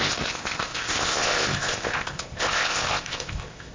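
Rustling and crinkling as a cloth shopping bag and paper-wrapped packages of ground meat are handled and unpacked, in irregular bursts that die down about three seconds in.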